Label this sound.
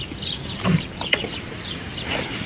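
rooster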